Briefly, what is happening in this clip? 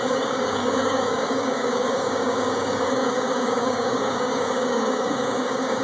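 Honey bees buzzing in a steady hum around an open hive, a freshly cut-out colony being installed in a new box.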